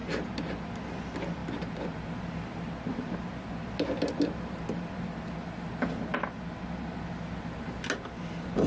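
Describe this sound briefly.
Scattered clicks and knocks of metal tools and workpiece being handled while a drill press is set up, over a steady low hum.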